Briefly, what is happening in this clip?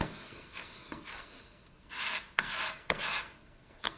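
A metal filling knife scraping and spreading wood filler paste across a wooden block in a series of irregular strokes, mixing two colours of filler together.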